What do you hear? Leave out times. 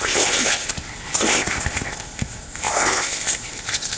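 Shallow water splashing and sloshing in about five separate surges as bare feet wade through reeds and water plants.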